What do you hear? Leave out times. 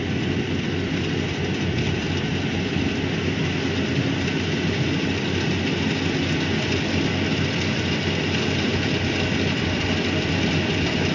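Yanmar YH850 rice combine harvester running under load while cutting rice: a steady diesel engine and machinery drone that grows gradually louder as the machine comes closer.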